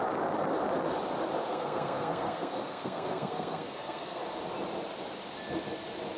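Rain falling steadily on trees, under a rumble of thunder that is loudest at the start and dies away over the first few seconds.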